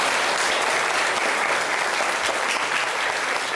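Audience applauding, loud and steady, a dense patter of many hands clapping at once.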